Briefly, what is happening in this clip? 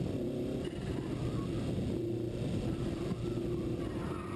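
Steady wind and road rush from a vehicle travelling fast downhill, with a faint hum that comes and goes.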